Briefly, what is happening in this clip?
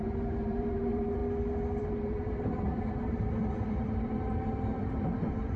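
Traction motors and gears of a 1928 Kawasaki-built wooden tram with nose-suspended drive, whining with a slowly rising pitch as the car accelerates.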